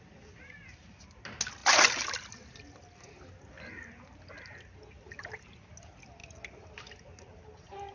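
A water balloon bursting in a plastic tub of water about a second in, one short loud splash, followed by light sloshing and dripping as hands move in the water.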